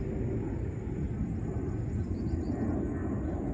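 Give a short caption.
Airliner flying overhead: a steady rumble of its engines that grows gradually louder.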